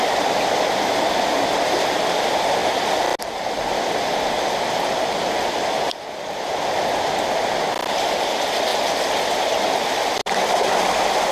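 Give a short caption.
Shallow stream water running over rocks and gravel: a steady rushing that jumps up or down in loudness abruptly a few times.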